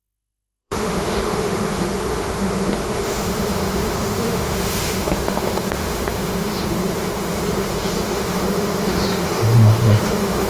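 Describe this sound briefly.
Honey bee colony buzzing on its exposed comb.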